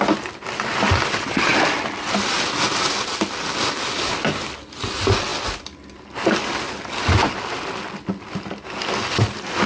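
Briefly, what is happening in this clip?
Plastic carrier bags and crumpled newspaper packing rustling and crinkling as they are handled in a cardboard box, with scattered knocks and bumps.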